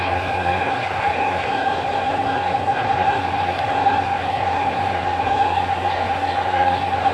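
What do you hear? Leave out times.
A steady mechanical hum with a high whine runs throughout, the loudest sound. Over it, a hatching Australorp chick peeps faintly in several short runs of quick, high, falling cheeps.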